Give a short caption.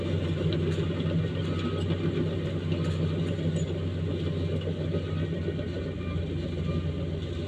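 Crawler bulldozer's diesel engine running steadily with a low rumble, slowly growing fainter as the machine moves away.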